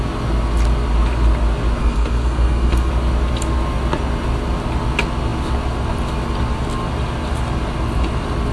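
Eating sounds: a person chewing rice with scattered small clicks and smacks, over a steady low hum.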